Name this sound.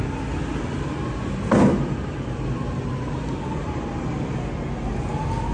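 knock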